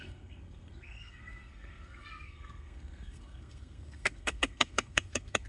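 A chicken clucking in a fast run of sharp notes, about seven a second, starting about three and a half seconds in. Faint high squeaks come before it.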